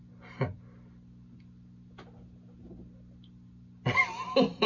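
A low steady hum in a quiet room, with a brief soft sound about half a second in, then a man's voice breaking in with short bursts about four seconds in.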